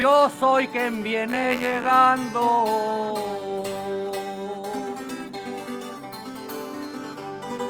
Subida Ecuador, Valparaiso, Chile - Singing during a funeral, during wake of Jorge Montiel (Valparaiso, Chile)
During the wake of the death Jorge Montiel, Manuel Sánchez Payador sing to his memory, improvising in "décimas".
Voices of the people around in background.
Recorded in Valparaiso, Chile, during a residency at Festival Tsonami 2015.
Recorded by a MS Setup Schoeps CCM41+CCM8
In a Cinela Leonard Windscreen
Sound Devices 302 Mixer and Zoom H1 Recorder
Sound Reference: 151121ZOOM0015
Región de Valparaíso, Chile, 21 November